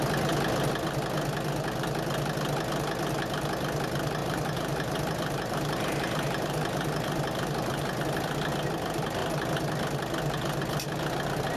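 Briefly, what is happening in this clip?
Underfloor DMH17C diesel engine of a Kiha 20–type railcar idling steadily; it is an inline eight-cylinder, 17-litre railcar diesel.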